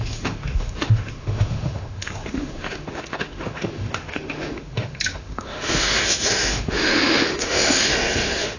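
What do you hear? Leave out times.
Close-miked chewing of a mouthful of rice and egg curry eaten by hand: many small wet clicks and smacks of lips and tongue.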